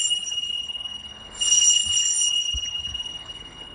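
Small altar bell rung at the elevation of the chalice during the consecration. It is still ringing from a stroke just before, is struck again about one and a half seconds in, and rings away to nothing near the end.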